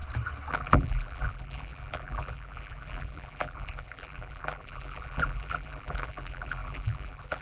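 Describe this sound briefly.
Water splashing and rushing along the hull of a racing kayak paddled at speed, with a steady low rumble underneath. A few sharp knocks stand out.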